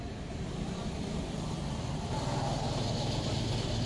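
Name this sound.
traffic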